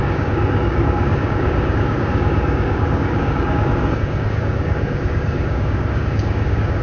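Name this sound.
ferry engine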